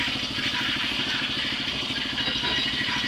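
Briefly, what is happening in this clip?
Sawmill band saw running steadily while a thick timber slab is pushed through it. Under the higher rushing noise of the saw there is a dense, fast low throb from the drive.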